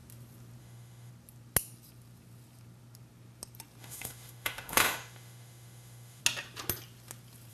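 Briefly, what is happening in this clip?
Scattered sharp metallic clicks and snips from handling a surgical needle holder and scissors while a suture is tied off on a model, about eight in all.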